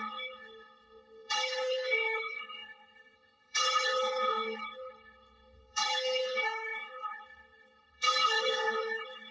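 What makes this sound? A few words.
church bell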